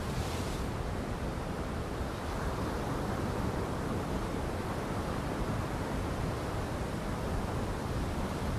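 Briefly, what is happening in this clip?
Heavy surf and gale wind: a loud, steady rush of waves breaking against a rock breakwater.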